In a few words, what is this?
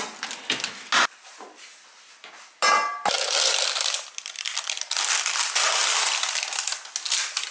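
plastic packaging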